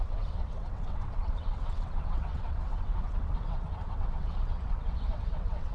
07:00 Berlin, Buch, Moorlinse - pond, wetland ambience
Deutschland, 4 October 2021